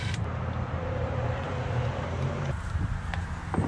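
Cordless impact driver backing out the cylinder-head bolts on a Yamaha 70 outboard: a short burst of hammering at the start, then a steady whir that stops about two and a half seconds in.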